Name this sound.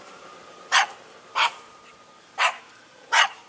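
dog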